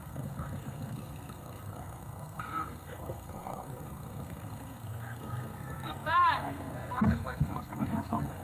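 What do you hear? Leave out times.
Soccer players and spectators shouting across the field in scattered calls.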